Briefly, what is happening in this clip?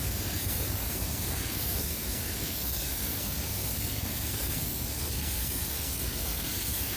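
Steady hiss over a low rumble, the wind and handling noise of a handheld microphone carried along a forest trail.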